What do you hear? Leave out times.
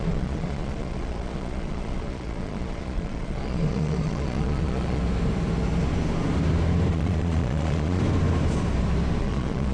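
Caterpillar C13 ACERT inline-six diesel engine of a NABI 40-foot transit bus, heard from the rear seats as the bus runs.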